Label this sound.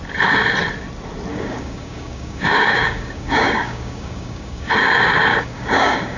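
breathing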